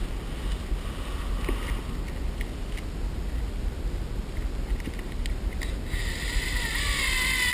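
Cordless drill driving a screw through the drywall ceiling into a furring strip: its motor whine starts about five and a half seconds in and rises slightly in pitch as it runs. Before that there is only light handling noise.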